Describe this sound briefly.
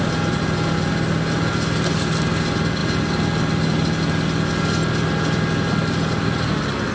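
Dewulf Potato4CE self-propelled potato harvester working in the field: a steady engine hum with a noisy rattle and hiss of soil and haulm going through the machine.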